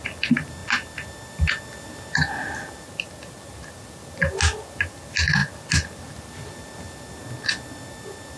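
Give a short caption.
Small metallic clicks and taps, faint and irregular, as hex keys are fitted into and turned in the screws on both sides of a tripod leg's pivot.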